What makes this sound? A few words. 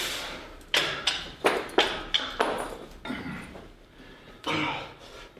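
breathing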